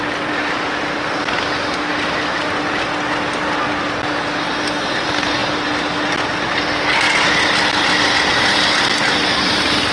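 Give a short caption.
Alco RS3 diesel locomotive running as it comes round a curve and passes close by, with wheel and rail noise.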